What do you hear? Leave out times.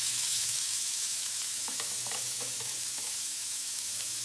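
Diced raw pork sizzling loudly in a hot wok with a little oil, the sizzle starting the moment the meat goes in and slowly easing off.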